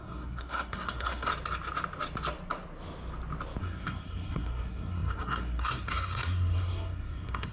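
Small metal clicks and ticks in quick runs as the nuts and washers on an e-bike's front wheel axle are turned on finger-tight by hand.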